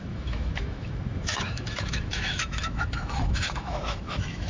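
Scattered light clicks and knocks of cooking utensils and cookware being handled, over a low steady background noise.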